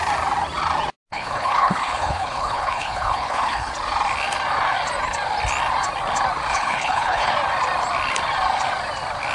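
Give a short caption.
Dense, continuous chorus of many animals calling together across a wetland, with overlapping rolling calls that never break.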